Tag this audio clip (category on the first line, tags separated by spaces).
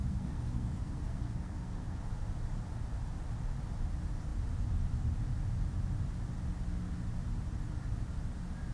Soundscapes > Nature
artistic-intervention modified-soundscape nature phenological-recording raspberry-pi sound-installation weather-data